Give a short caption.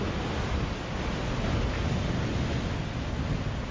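Wind buffeting the microphone over the wash of sea surf: a steady rushing noise with a deep rumble underneath.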